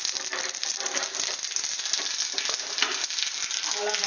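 Tempering of cumin and onion frying in hot oil in a small iron tadka pan: a steady, dense sizzle thick with fine crackles.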